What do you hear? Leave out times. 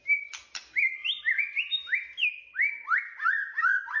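White-rumped shama singing varied whistled phrases. Early on comes a run of notes falling in pitch.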